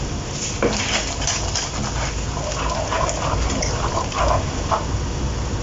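Thick chili sauce bubbling in a wok, with short irregular pops, as a wooden spatula stirs through it. A single sharp knock about a second in.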